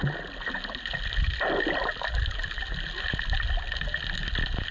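Water splashing and sloshing close to the microphone, with many small splatters and low thumps and one sharp knock just after the start.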